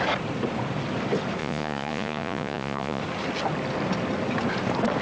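Steady rush of wind and water around a small boat, with a few light knocks and a sharper knock near the end.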